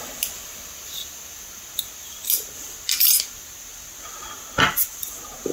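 A handful of faint, short metallic clicks and taps from small lock parts as the driver pins are worked out of a pin-tumbler cylinder housing with a follower bar, the loudest about five seconds in.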